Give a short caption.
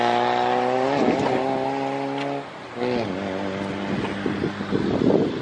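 A motor vehicle's engine running steadily with a low hum.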